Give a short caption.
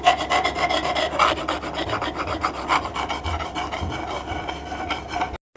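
Cured two-component polyester filler on a countertop being rubbed down by hand with an abrasive block, in fast, even back-and-forth scraping strokes.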